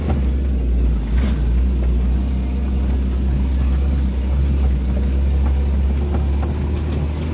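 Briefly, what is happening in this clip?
Vehicle engine running steadily under load while climbing a rough dirt track, heard from inside the cab as a deep, continuous drone.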